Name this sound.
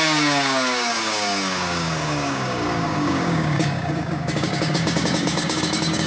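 motorcycle exhaust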